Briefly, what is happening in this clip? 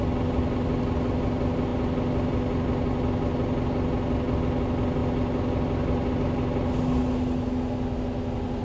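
SOR NB12 city bus with an Iveco Tector diesel engine and ZF 6AP1200B automatic gearbox, heard from inside the passenger cabin while driving.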